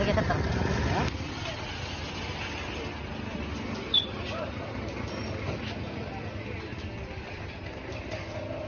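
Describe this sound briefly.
Motorcycle engine running as the bike rides away.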